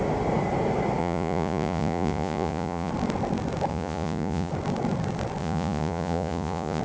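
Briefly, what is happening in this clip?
Motorcycle riding at low speed: steady engine and road noise picked up by a camera mounted on the bike, with other motorcycles running close ahead.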